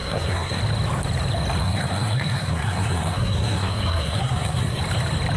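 Flowing river water at night, a steady rush that slowly grows louder. A faint high, thin steady tone runs over it, breaking off briefly every second or two.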